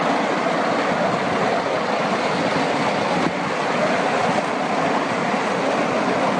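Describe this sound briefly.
Ride-on live-steam Atlantic (4-4-2) locomotive and its riding car running along the track at speed: a steady, unbroken rolling noise.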